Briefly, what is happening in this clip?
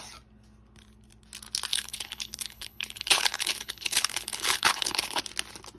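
A shiny foil hockey-card pack wrapper being torn open and crinkled in the hands.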